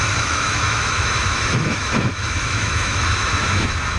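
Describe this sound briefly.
Freefall wind rushing loudly over an action camera's microphone.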